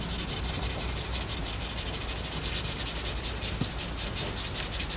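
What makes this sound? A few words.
marker on paper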